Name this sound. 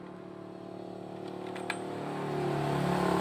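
impact wrench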